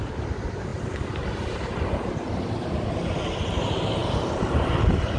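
Wind buffeting the microphone over the rumble of street traffic, with a vehicle drawing closer and passing in the last couple of seconds.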